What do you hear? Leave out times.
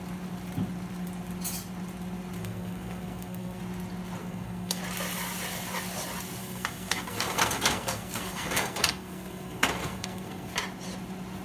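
Beef, bell peppers and onion sizzling in a nonstick wok while tongs stir and toss them, clicking and scraping against the pan.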